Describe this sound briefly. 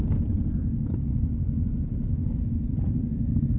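A crowd of motorcycle engines running at low revs as the bikes roll off slowly together, a steady low rumble, with the rider's own Kawasaki Ninja 636 among them.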